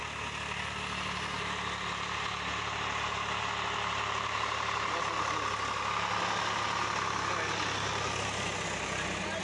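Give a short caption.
Diesel farm tractor engine running steadily as it pulls a trolley loaded with soil, growing louder as it draws close and comes alongside.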